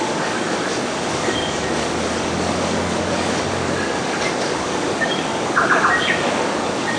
Saint Arnaud, Nový Zéland - birds st.arnaud NZ
Saint Arnaud, New Zealand, 19 March